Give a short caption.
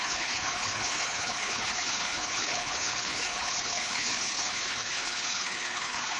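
A passenger train passing close by a station platform.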